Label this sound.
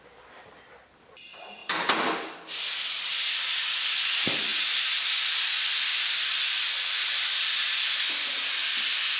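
motorcycle lift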